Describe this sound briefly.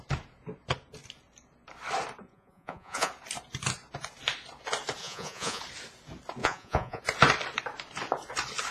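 Sports card packs being torn open and their wrappers crinkled, with cards shuffled and slid against one another in an irregular string of rustles, scrapes and small clicks.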